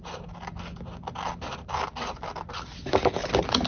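Scissors snipping a sticker off at the edge of a planner page: a string of small crisp cuts, louder and closer together about three seconds in.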